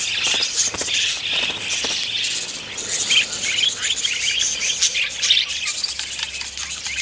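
A flock of wild budgerigars chattering: a dense, unbroken stream of short high chirps.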